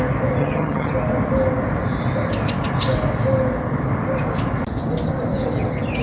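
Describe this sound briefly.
Steady low hiss of a gas hob burner under a coffee pot, with a faint steady hum. Birds chirp in short, scattered calls over it.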